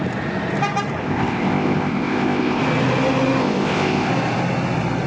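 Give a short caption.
Nova RTS transit bus accelerating past and driving away.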